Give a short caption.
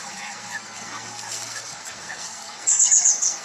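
Wild birds calling around a reed-bed nest.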